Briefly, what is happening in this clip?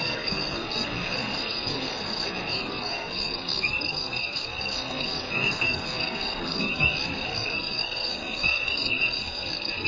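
Crickets chirping in a summer night chorus: one high, evenly pulsing chirp over a denser, irregular chirping just below it.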